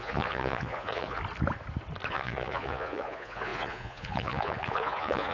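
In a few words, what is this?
kayak paddle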